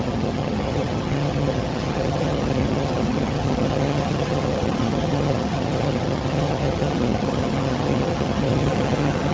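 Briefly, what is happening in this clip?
Seoul Metro 1000-series rheostat-control electric train on Line 1 running alongside the platform: steady traction-motor and wheel rumble.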